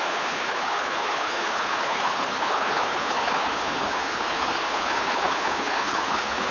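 Steady thunderstorm ambience: an even hiss with no thunderclap or rumble.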